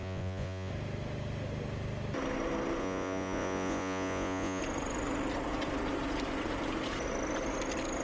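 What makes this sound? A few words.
background noise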